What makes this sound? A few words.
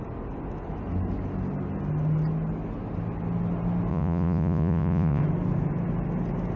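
motor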